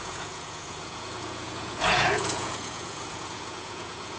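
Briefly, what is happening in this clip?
Diesel engine of a Kirovets K-700-series articulated tractor running steadily.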